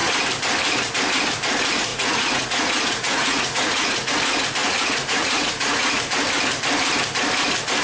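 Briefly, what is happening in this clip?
Monotype type-casting machine running and casting type.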